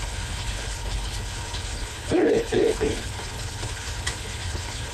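Fish frying in oil in a pot on a propane camp stove, a steady sizzle. About two seconds in, a short two-part vocal sound, like a brief hoot from a person.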